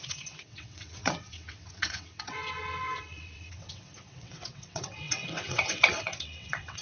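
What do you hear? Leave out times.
Chicken pakoras deep-frying in hot oil in an aluminium karahi: a steady sizzle full of small crackling pops. A wire skimmer scrapes and clinks against the pan as the pieces are stirred and lifted out.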